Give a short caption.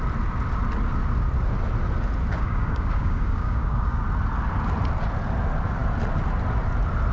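Early-1970s Peugeot UJ-10 ten-speed bicycle being ridden: a steady low rumble of tyres and wind.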